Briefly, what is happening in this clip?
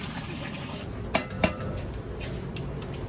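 Metal spatula stirring and scraping pandan leaves and aromatics frying in oil in a large steel pot, with sizzling and frequent sharp knocks of the spatula against the pot.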